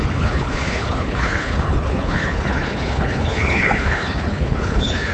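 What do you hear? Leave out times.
Birds calling in the trees: scattered short, harsh calls.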